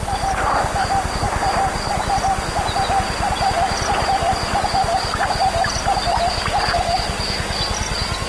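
Wildlife ambience: a low animal call repeated in quick notes, several a second, stopping about six and a half seconds in, over a steady high pulsing trill.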